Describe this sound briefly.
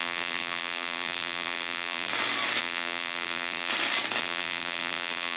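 Self-shielded flux-core arc welding with .030 Matheson wire.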